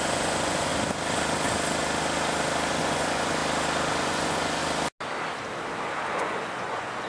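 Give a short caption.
A motor engine drones steadily at a constant pitch.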